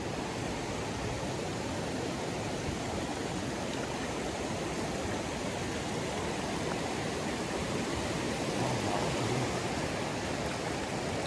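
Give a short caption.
River rapids rushing: a steady, even roar of running water.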